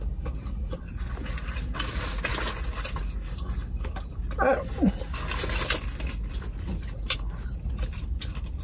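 A person chewing a mouthful of fried chicken biscuit close to the microphone, with small wet mouth clicks, and a brief vocal sound about four and a half seconds in.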